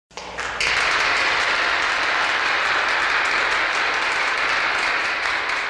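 Applause: dense, steady clapping that comes in abruptly, swells within the first second and slowly fades out near the end.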